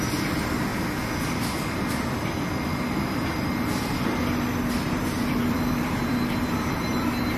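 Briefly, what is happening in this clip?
Hoop industrial flatwork ironer and its conveyor running: a steady mechanical rumble with a constant low hum and faint, scattered ticks.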